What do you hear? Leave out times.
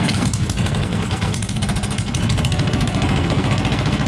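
Predator 420cc single-cylinder engine on a mud motor being started.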